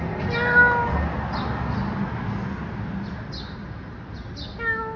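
A cat meowing twice, a longer call about half a second in and a shorter one near the end, with faint short high chirps in between.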